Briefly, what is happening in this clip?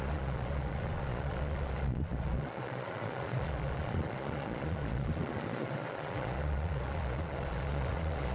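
Cummins diesel engines of a KiHa 85 series railcar running steadily right below.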